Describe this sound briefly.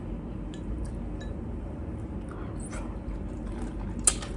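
Close-miked eating: chewing and small wet clicks of hand-eating and shrimp peeling over a steady low hum.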